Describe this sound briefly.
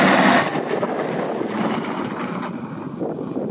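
Off-road 4x4 engine working under load.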